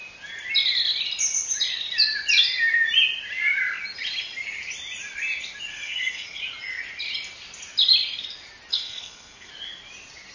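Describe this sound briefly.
Several wild birds singing and calling.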